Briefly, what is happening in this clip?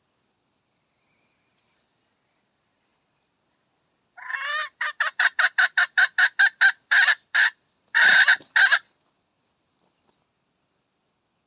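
Red junglefowl calling.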